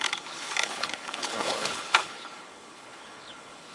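Rustling and sharp clicks as a landing net holding a chub is handled on dry bankside grass, with one louder click about two seconds in. After that it turns quiet, with a few faint bird chirps.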